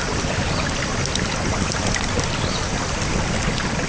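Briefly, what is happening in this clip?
Open wood fire crackling, with scattered small pops, over a steady low rush like flowing water.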